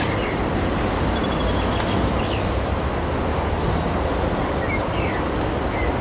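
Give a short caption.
Steady background rumble and hiss, with a few faint short bird chirps scattered through it.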